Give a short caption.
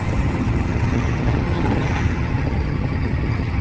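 A car driving past close by on an unpaved dirt road, over a steady low rumble of street ambience.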